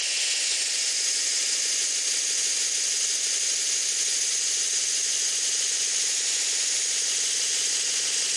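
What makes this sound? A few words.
electric toothbrush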